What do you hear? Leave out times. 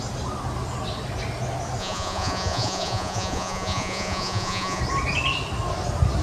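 Several birds chirping.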